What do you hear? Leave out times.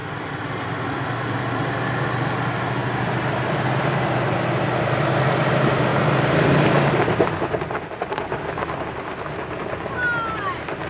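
2005 Jeep Wrangler Unlimited Rubicon's 4.0-litre straight-six running at low revs as it crawls down a rocky dirt trail, with tyres crunching over gravel.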